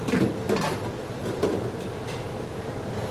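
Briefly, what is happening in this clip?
Busy wok cooking station: a steady hum with a constant low tone, broken by scattered sharp clinks and knocks of metal ladles and spatulas against steel woks.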